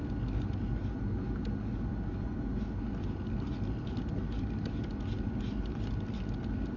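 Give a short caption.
Steady low hum of room ventilation with a few thin steady tones, over which faint light clicks come from plastic parts being handled as a cable connector is screwed onto a small antenna unit.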